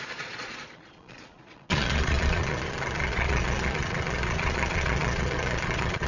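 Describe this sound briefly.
Ferguson TEF-20's four-cylinder diesel engine being started.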